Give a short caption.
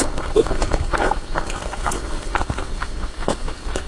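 Close chewing and biting of a grilled short rib patty (tteok-galbi) with rice: a steady run of small mouth clicks and smacks.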